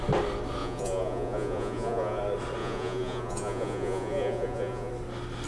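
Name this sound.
room tone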